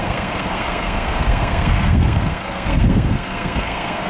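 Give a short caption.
Fire-brigade engine running at a steady speed.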